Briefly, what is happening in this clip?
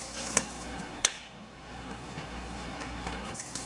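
Metal spoon clinking and scraping against a stainless steel mixing bowl as seasoned potatoes and vegetables are spooned out, in sharp clinks.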